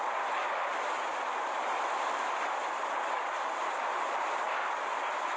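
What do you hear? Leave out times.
Hurricane-force wind blowing hard and without let-up, a loud, dense, even rush of noise with no gusts or breaks.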